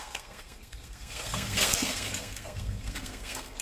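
Wet slapping and splashing of live fish squirming in a muddy net while a hand rummages through them, loudest about two seconds in.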